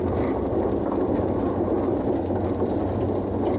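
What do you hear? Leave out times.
Volkswagen Kombi motorhome driving slowly up a steep dirt road, heard from inside the cab.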